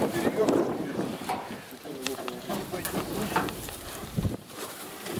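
Indistinct voices of a few people at work, with a few light knocks and a dull thump about four seconds in.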